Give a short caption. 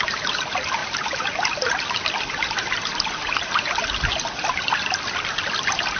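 Steady trickle of running water, with a few soft low thumps now and then.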